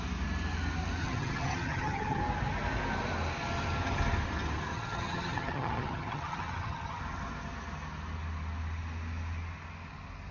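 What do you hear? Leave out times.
A van passing on the road.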